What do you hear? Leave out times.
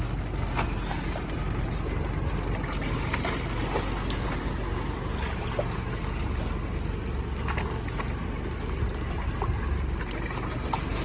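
Boat engine idling, a steady low rumble, with water sloshing against the hull and a few faint clicks.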